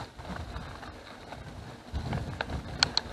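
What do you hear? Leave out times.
Mountain bike riding on a rough gravel and dirt road: a steady rumble of tyres on the surface, with scattered clicks and rattles from the bike over bumps and wind on the microphone.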